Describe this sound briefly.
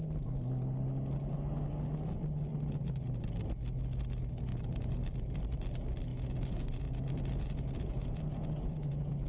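Competition car's engine heard from inside the cabin while driven hard, its note rising and falling with the throttle and dropping sharply a few times, over a heavy low rumble.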